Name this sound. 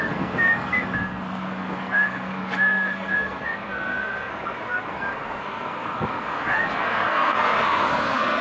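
whistling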